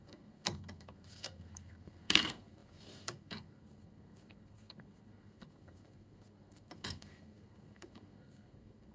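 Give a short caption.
Piston rings being worked off an engine piston by hand.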